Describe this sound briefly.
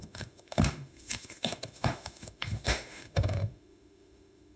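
Pink slime squeezed and kneaded by hand, making quick irregular wet clicks and pops as air pockets burst.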